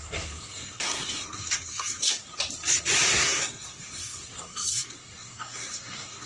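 Cattle eating wet mash from a concrete trough: a few short breathy bursts of noise as they blow and feed, the longest and loudest about halfway through.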